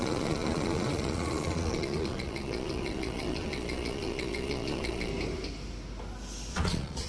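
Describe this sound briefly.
Toilet paper rewinding machine running.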